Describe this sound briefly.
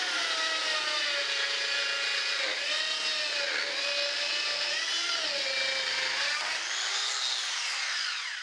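Handheld power tool trimming the edge of a cured fibreglass-and-resin layup: a high whine whose pitch sags and wavers as it cuts.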